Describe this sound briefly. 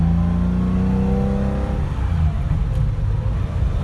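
1966 Porsche 911's air-cooled 2.0-litre flat-six engine heard from inside the cabin, pulling hard and rising in pitch through the gears.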